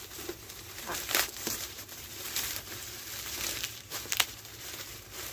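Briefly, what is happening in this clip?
Plastic bags crinkling as they are handled and pulled open, in irregular crackles with a few sharper snaps.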